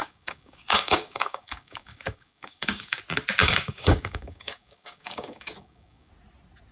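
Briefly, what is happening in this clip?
Smartphone packaging opened by hand.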